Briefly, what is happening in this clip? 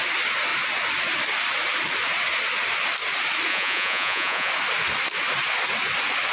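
Steady rushing of a fast river running over rocks in rapids.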